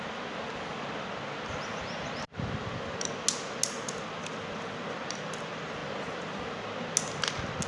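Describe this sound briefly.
Thin plastic strips cut from number-plate sheet dropped one after another onto a stone-tile floor, making light, sharp clicks and ticks, a few louder than the rest.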